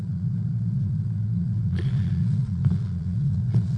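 Steady low rumble of street traffic, with a few faint clicks in the second half.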